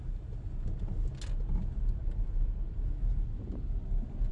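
Low, steady rumble of a car heard from inside its cabin, with a short click near the end.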